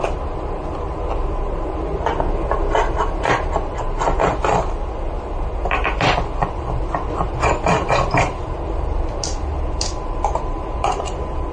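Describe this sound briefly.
Irregular small clicks and ticks of a precision screwdriver backing out tiny 1.6 mm screws from a laptop's ABS plastic bottom cover, with the loose screws set down on a hard surface.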